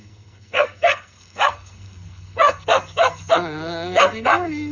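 A pack of dogs barking: about eight short, sharp barks in uneven clusters. About halfway through, one dog starts a long, wavering howl that rises and holds, over a faint, low, steady hum.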